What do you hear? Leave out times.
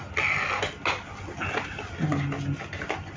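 GoPro suction cup mount parts and their plastic packaging being handled and unpacked: scattered light clicks and rustles.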